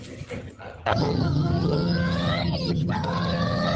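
A dog's long, drawn-out whining howl starts abruptly about a second in. Its pitch slides down and then back up, over a steady low hum.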